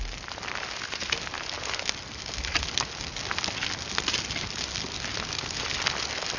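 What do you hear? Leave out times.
Freshly lit campfire of birch bark, feather-stick shavings and twigs crackling and hissing as it catches, a dense stream of fine pops, with a few soft low thumps.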